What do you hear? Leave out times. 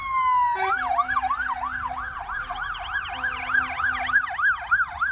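Fire engine sirens, several at once, in overlapping slow rising and falling wails.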